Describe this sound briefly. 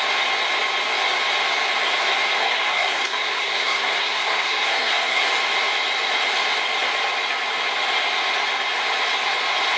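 Machinery running steadily, an engine-like drone with a constant hum of several tones and no change in pitch or level.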